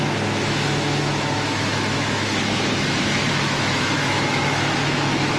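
Aluminium plate boat running at speed across open water: its engine makes a steady low hum under a constant rush of wind, hull slap and spray, with no change in pace.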